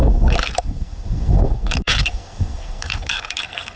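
Tall dry grass brushing and scraping against the camera and microphone in several short rustling swishes as it is pushed through, with wind rumbling on the microphone for about the first second.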